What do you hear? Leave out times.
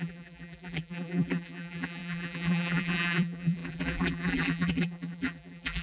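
Wind buffeting a body-worn camera's microphone, with irregular crunching and scuffing as the wearer moves about on pea gravel, over a steady low hum.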